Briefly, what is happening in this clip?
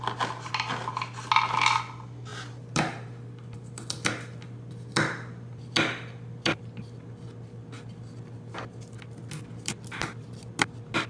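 A silicone spatula stirs dry oats, flour and cinnamon in a stainless steel bowl, a faint scraping.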